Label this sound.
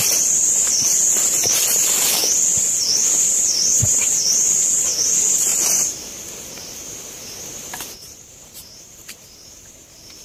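insect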